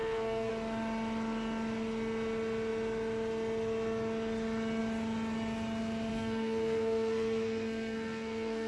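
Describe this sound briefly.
Electric motor and hydraulic pump of a shredded-paper hydraulic baling press running, a steady hum held at one pitch throughout.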